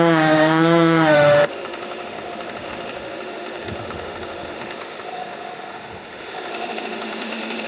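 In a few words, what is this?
chainsaw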